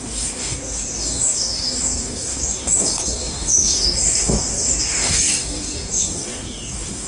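A small songbird singing in woodland: a quick series of short high chirps and whistles, with a few soft footsteps on the forest floor.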